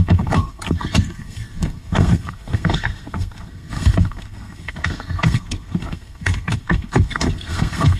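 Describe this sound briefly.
Irregular plastic clicks and knocks as a heater blower final stage resistor is wiggled and pushed around in its mounting hole behind the footwell trim, trying to seat it by feel.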